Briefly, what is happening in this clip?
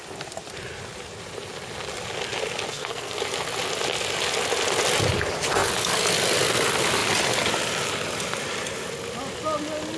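Mountain bike rolling over a rocky desert track: a hiss of knobby tyres on gravel with small rattles and clicks, mixed with wind on the microphone.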